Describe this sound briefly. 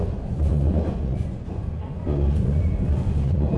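Inside the carriage of a JR 485-series electric train running at speed: a steady low rumble with the wheels clicking over rail joints.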